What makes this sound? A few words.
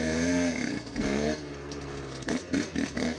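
motorcycle engine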